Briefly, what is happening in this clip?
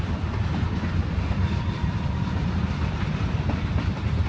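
Freight train of boxcars and tank cars rolling past on an elevated line: a steady low rumble of wheels on rail.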